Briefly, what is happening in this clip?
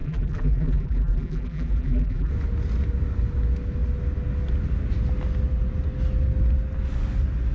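Suburban electric train in motion, heard from inside the carriage: a steady low rumble of the wheels and running gear. Over it, a faint electric motor whine rises slowly in pitch as the train gathers speed, with occasional sharp clicks.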